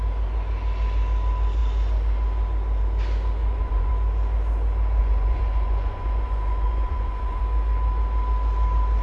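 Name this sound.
diesel locomotive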